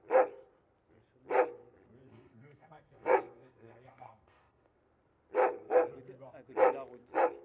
Largentière, France - Stupid dogs
Since years, there's dogs on this place. Since years, they don't recognize me and it's always the same, they yell ! This moment is a pure well-being ;-)
25 April 2016, 14:30